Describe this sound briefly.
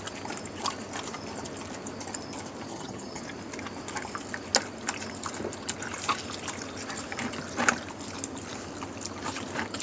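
Dogs lapping and slurping a liquid meal of milk and chicken broth with rice from a bowl.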